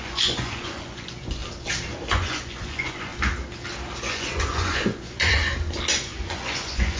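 Eating sounds: wet chewing and lip smacking on shrimp, fish and mashed potatoes, with irregular clicks of forks against plates.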